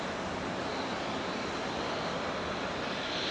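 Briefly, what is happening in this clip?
Twin turbofan engines of a Boeing 777-300ER taxiing, a steady jet rumble and hiss with a faint steady whine.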